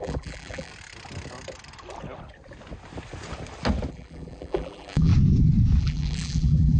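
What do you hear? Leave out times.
Wind rumbling on the microphone aboard an open fishing boat on a lake.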